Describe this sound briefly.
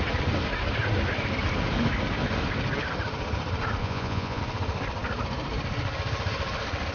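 A small vehicle's engine running steadily under way, with a constant low rumble of wind on the microphone.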